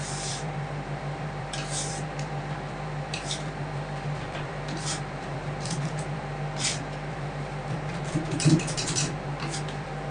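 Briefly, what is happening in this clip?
Metal spatulas chopping and scraping on an ice cream roll cold plate: irregular sharp taps and clicks with short scrapes, over a steady low hum.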